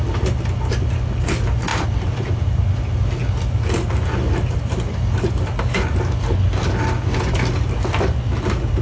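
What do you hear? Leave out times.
Plastic Lego train cars being handled and set down on the track: scattered light clicks and knocks over a steady low hum.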